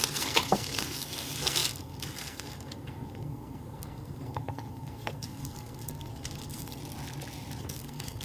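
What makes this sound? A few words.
paper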